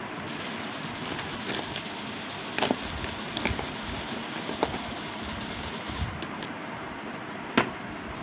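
Plastic pens and markers tapping and clicking against each other as a hand handles them in a hard pen case: a few separate sharp clicks, the loudest near the end, over a steady background hiss.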